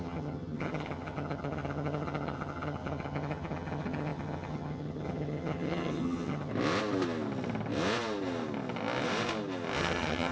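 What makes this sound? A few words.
motorcycle engine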